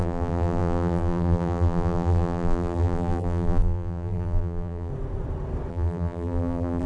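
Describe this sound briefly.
Porsche Cayman S's flat-six at full throttle, heard from inside the cabin, its note climbing through the revs again and again as it runs up through the gears.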